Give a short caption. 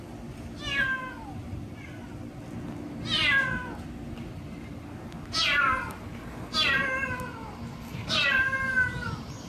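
Black-and-white stray cat meowing over and over, about a dozen calls that each fall in pitch.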